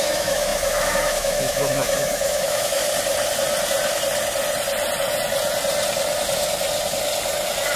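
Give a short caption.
A small electric motor running with a steady, even hum, with a faint hiss over it.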